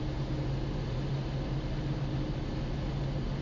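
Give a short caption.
Jeep Wrangler cruising at steady highway speed: a continuous low drone of engine and road noise that holds level throughout.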